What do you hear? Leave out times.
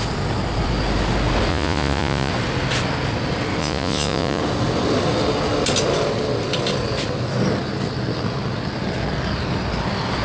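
Steady rushing noise of an LPG gas torch flame burning thick paint and body filler off a steel motorcycle fuel tank. A few short scrapes and clicks come from metal scrapers working the softened coating.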